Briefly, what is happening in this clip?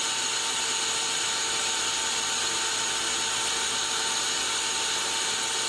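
Metal lathe running a long power-fed turning pass along a bar held between centres. It makes a steady mechanical whir with several constant whining tones and cutting noise, unchanged throughout.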